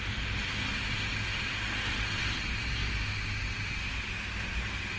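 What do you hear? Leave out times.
BMW S1000RR's inline-four engine running while the bike is ridden, over a steady rushing noise.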